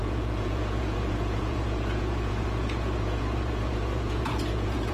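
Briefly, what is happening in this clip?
Steady mechanical hum and airy whir from a running appliance.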